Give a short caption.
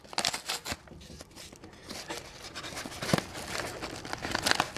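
A paper mail envelope being torn open and handled: irregular crinkling, rustling and tearing with sharp crackles.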